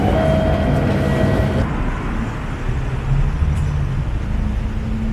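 Outdoor city traffic noise: a steady low rumble of road vehicles.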